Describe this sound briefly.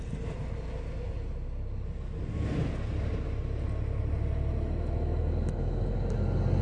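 Diesel engine of an unladen truck pulling along the highway.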